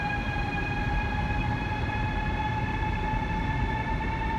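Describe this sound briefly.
CRH high-speed electric train accelerating away.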